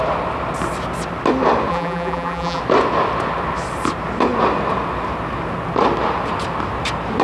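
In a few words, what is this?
tennis racket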